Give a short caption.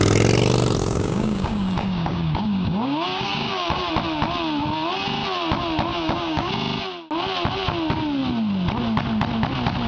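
Motorcycle engine revved again and again.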